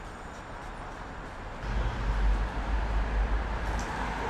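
Road traffic noise: a steady hiss of passing traffic with a low rumble that grows louder about two seconds in.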